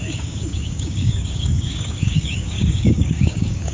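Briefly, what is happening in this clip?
Bare footsteps swishing through tall grass.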